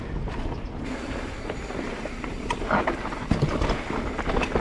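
Mountain bike rolling along a sandy, stony dirt singletrack: a steady rumble of tyres on the ground, with scattered knocks and rattles from the bike over stones and wind on the microphone.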